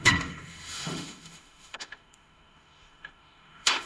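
Scattered knocks and clanks of metal parts being handled, about five in all. The strongest comes about a quarter second in and rings briefly with a thin metallic tone.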